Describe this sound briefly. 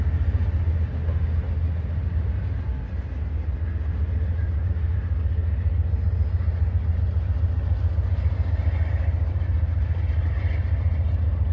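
Amtrak passenger train of bilevel Superliner cars rolling past, steel wheels on the rails making a steady low rumble.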